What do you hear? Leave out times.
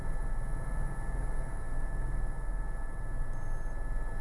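Airbus EC130 helicopter in a steady hover, heard from inside the cockpit: a constant low rotor rumble with several steady whining tones from its Safran Arriel 2 turboshaft engine and drivetrain, unchanging throughout.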